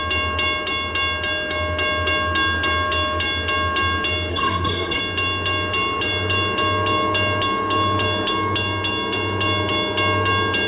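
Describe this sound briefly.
Diesel locomotive approaching.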